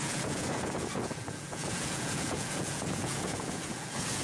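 Sri Lanka Railways Class M10 diesel locomotive running along the line, heard from outside its body: a steady engine rumble mixed with wheel-on-rail noise and irregular knocks.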